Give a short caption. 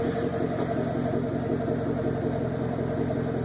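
2011 Chevrolet Camaro SS 6.2-litre V8 idling steadily through a newly fitted Flowmaster aftermarket exhaust, heard from behind the car at the tailpipes.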